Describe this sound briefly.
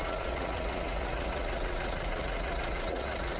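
Vehicle engine running steadily at low revs, heard from inside the vehicle, with a deep, even rumble.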